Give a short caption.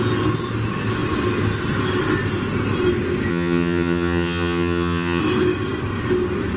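Double-stack intermodal freight train rolling past at speed: a steady rumble and clatter of steel wheels on rail from the loaded container well cars, with a steady hum running through it.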